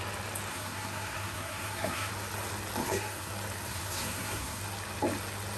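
Wooden spatula stirring oats into simmering dal and vegetables in a nonstick saucepan: several soft scrapes and knocks against the pot, the loudest near the end, over a faint steady simmering hiss.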